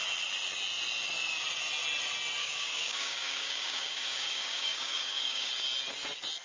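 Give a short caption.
Angle grinder with a thin cut-off disc slicing through a steel bolt.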